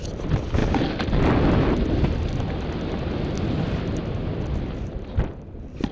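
Snowboard riding at speed, heard through an action camera: heavy wind buffeting on the microphone and the board rumbling over packed snow, with two sharp knocks near the end.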